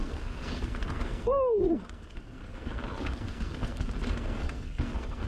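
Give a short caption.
Yeti mountain bike running fast down a dirt singletrack: steady tyre and trail rattle with wind on the microphone.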